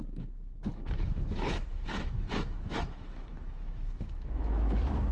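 Steel shovel scraping and crunching into a heap of crushed stone aggregate, a run of short strokes with four in quick succession around the middle. A louder rushing noise with a low rumble comes in near the end.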